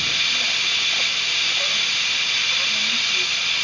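Steady, high-pitched hiss of oxygen flowing through a newborn's clear plastic breathing mask.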